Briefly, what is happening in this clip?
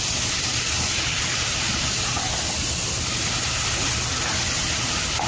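Squid rings sizzling as they fry in an onion-tomato masala, stirred with a wooden spatula that now and then knocks against the pot.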